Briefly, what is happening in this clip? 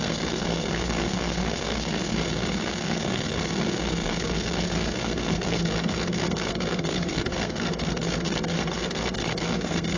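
Laser engraver at work marking a silver coin.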